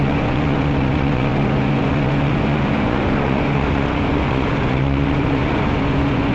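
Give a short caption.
Model airplane's motor and propeller, heard loud and close from the onboard camera, running at a steady pitch.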